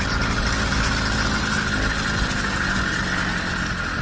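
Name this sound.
bicycle engine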